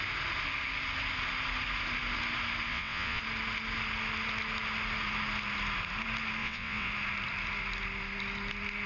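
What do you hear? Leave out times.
Vehicle engine running steadily under way, its pitch drifting up and down and dipping briefly a few times, over a steady hiss.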